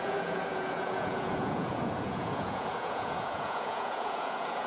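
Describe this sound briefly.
Passenger train hauled by an electric locomotive passing close: a steady rolling noise of the wheels and coaches running over the track, with a faint whine.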